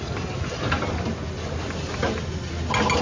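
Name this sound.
hydraulic breaker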